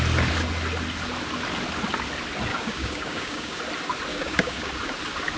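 Shallow creek water running and trickling over rocks, a steady gentle water noise with a few faint ticks.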